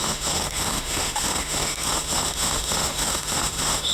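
Bow drill being worked to make a friction fire: the wooden spindle rubbing in its hearth board with each stroke of a shoelace-strung bow, a steady, rapid rhythmic rasping. A short bird chirp near the end.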